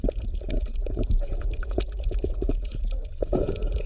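Bubbling, gurgling water: irregular pops over a steady low rumble, as in underwater ambience.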